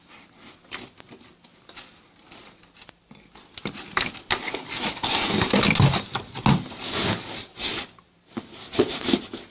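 Rustling and clicking of a car wiring harness with plastic connectors being handled and shifted about. There are light clicks at first, then a louder stretch of rustling and knocks from about halfway through, and a short burst again near the end.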